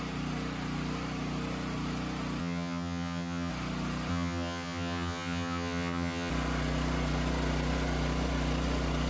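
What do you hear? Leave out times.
Portable generator's single-cylinder engine, running on biogas, running steadily under load from a fan and a lamp.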